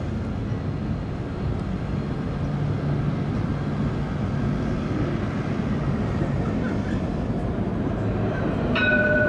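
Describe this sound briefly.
Alstom Citadis electric tram approaching and passing close by: a steady running sound of motors and steel wheels on rail that grows louder and is loudest as it goes past.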